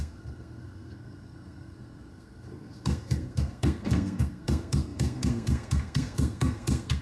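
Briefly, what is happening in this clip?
Meat mallet pounding a raw pork chop to tenderize it.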